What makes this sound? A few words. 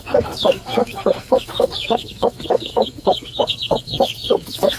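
chicken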